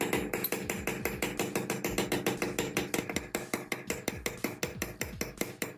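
Hammer tapping rapidly on steel hammer-drill parts clamped in a bench vise: sharp metal-on-metal strikes, several a second at an even pace, each with a short ring.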